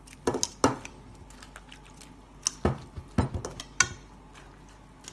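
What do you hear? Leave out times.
A kitchen utensil clinking and scraping against a stainless steel mixing bowl while cubed bread, sausage and cheese are stirred together. The knocks come irregularly.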